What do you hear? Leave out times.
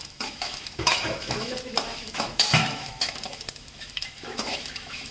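Metal slotted spatula scraping and clinking against a metal kadai as dried red chillies, dal and seeds are stirred while they roast in a little oil, with a light sizzle underneath. The scrapes come in quick irregular strokes.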